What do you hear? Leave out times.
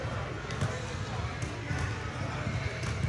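Basketballs bouncing on a hardwood gym floor, irregular thuds echoing in a large gym hall.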